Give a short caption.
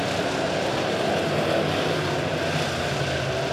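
Dirt-track modified race cars running at speed around the track, their engines heard together as a steady drone.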